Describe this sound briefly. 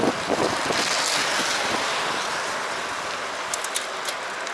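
Steady rush of wind on the microphone with road and traffic noise while cycling along a road.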